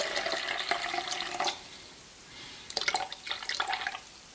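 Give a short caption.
Water poured from a glass pitcher into a plastic measuring jug.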